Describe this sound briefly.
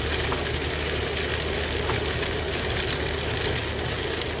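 Rain falling on a car, heard from inside the cabin, over a running car engine and tyres on a wet road.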